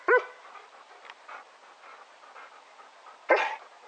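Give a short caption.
A dog barking.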